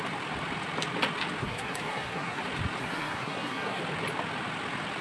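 Steady low background rumble, with a few faint clicks and a soft knock about two and a half seconds in as the metal motor housing and its end cover are handled.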